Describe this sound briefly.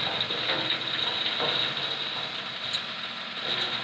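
Ashok Leyland tipper truck's diesel engine running steadily as the hydraulic hoist tips the body, with a thin high whine.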